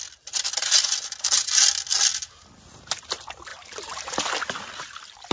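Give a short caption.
Pay dirt and gravel rubbed by hand against the wire mesh of a 5 mm gold-panning classifier sitting in a tub of water.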